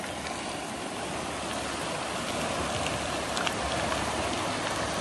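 Steady rushing noise of a swollen, muddy river in flood, its fast current tearing past an eroding earth bank.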